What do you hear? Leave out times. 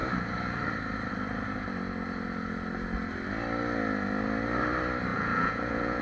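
Honda CRF dirt bike engine running under way on a trail, its pitch rising and falling as the throttle is opened and closed several times.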